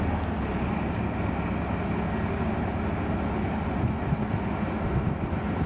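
The Ultra Heavy-Lift Amphibious Connector prototype running steadily, its engine and padded tracks working as it creeps over the sand.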